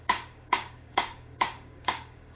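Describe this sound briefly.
Kitchen knife chopping pickled jalapeño peppers on a cutting board.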